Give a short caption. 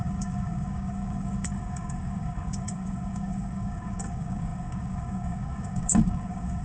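A steady mechanical hum, like an idling engine, runs throughout. Four sharp knocks or clatters stand out over it.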